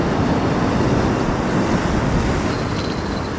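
Steady noise of rough surf washing against the rocks, with wind on the microphone.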